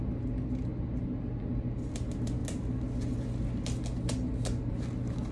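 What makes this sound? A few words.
artificial flowers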